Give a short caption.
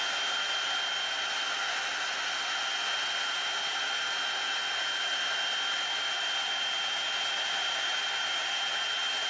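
Lens cutting machine running steadily while its cutter shapes a sunglass mask lens, a constant high whine over a rushing hiss.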